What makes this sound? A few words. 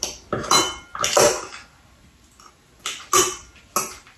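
cutlery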